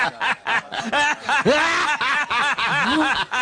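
Men laughing together in a long run of short, rapid chuckles.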